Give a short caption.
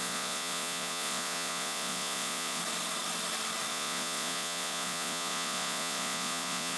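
Tool post grinder internal-grinding the taper bore of a lathe-held collet chuck: a steady high-speed whine with a hissing grind of the wheel in the bore.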